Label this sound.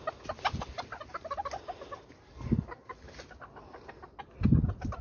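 chicken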